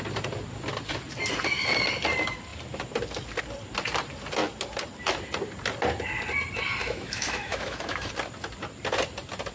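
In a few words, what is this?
rooster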